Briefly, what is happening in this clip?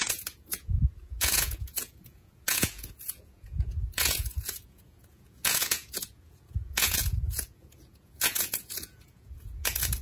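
Slime being pressed, squeezed and pulled by hand.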